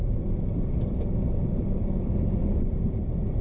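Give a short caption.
Log truck's diesel engine and drivetrain running as a steady low rumble, heard from inside the cab as the truck drives along a dirt road.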